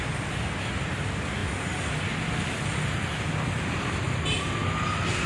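Steady road traffic noise, with a faint rising whine near the end.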